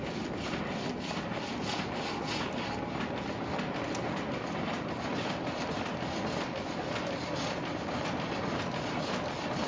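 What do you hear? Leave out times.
Up-and-down sash sawmill running, its reciprocating saw and frame clattering in a steady, rhythmic beat as it cuts through a log on the carriage.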